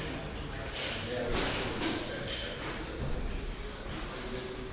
berlin, kurfürstenstraße, inside cafe einstein
soundscape of the interior of the cafe einstein in the early afternoon
soundmap d: social ambiences/ listen to the people - in & outdoor nearfield recordings
19 May 2009, 10:07